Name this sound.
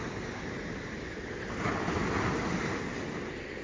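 ocean waves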